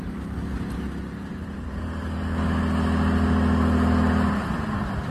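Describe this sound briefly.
Canadair CT-133 Silver Star jet trainer's Rolls-Royce Nene turbojet running in flight, a steady loud drone.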